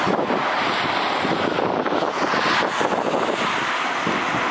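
Boeing 787-8 jet engines running at takeoff thrust as the airliner accelerates down the runway: a steady, loud noise, with gusting wind buffeting the microphone.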